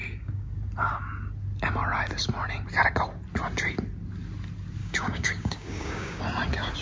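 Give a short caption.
Hushed whispered voices in short breathy phrases, over a faint steady low hum.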